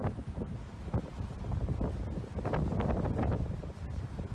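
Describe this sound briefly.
Wind buffeting the microphone in irregular gusts over a low rumble from the ship and the sea on an open deck.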